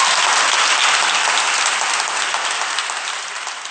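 Audience applauding, a dense patter of many hands clapping that gradually fades away.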